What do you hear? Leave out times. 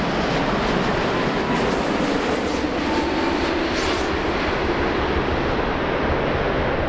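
Boeing 787-9 jet engines on approach and landing.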